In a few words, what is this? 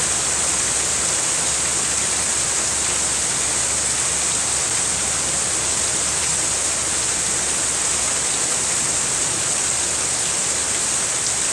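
thunderstorm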